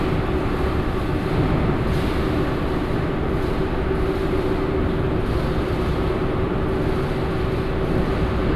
Brest, Belorus - Assembly of a new floor to the train
From inside the coach while it's lifted and workers assemble a new floor. The train including all passengers entered a hall where the process takes place in order to make it fit the size of Russian rails. Binaural recording (Tascam DR-07 + OKM Klassik II).
Brest, Belarus, October 2015